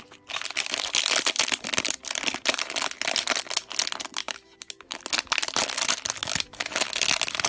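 Metallic foil blind-bag pouch crinkling and rustling as it is handled, torn and opened by hand, with a brief lull about four and a half seconds in.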